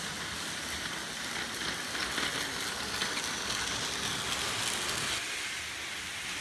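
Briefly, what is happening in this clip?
Several battery-powered Plarail toy trains, the yellow Seibu 9000 series among them, running together on plastic track: a steady whir of small motors and gears with wheels rattling on the track.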